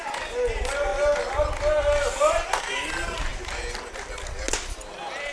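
Ballpark ambience: faint voices of fans calling out over a low rumble, with two sharp clicks. The second click, about four and a half seconds in, is the pitch popping into the catcher's mitt.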